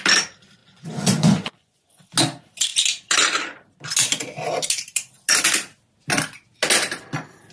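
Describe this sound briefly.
Glassware and dishes clinking and clattering as they are lifted out of a dishwasher rack and set down on a stone countertop. The knocks come irregularly.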